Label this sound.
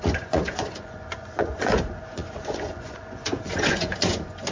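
evaporator coil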